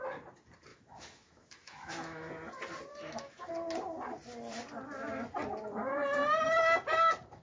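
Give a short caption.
Brahma roosters clucking and calling in short bouts.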